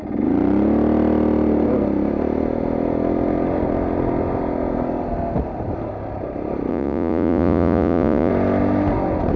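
Motorcycle engine heard from the rider's seat as the bike accelerates away. The revs climb about half a second in, ease off briefly around the middle, then rise again.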